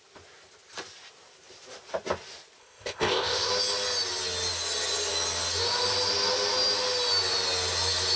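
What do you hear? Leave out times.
A few light clicks and knocks.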